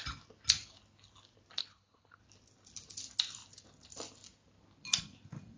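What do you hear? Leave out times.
Close-miked chewing of rice and fried fish eaten by hand.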